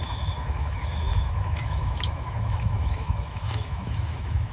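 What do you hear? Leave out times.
Outdoor ambience: a steady low rumble, with several short high chirps and scattered small sharp clicks.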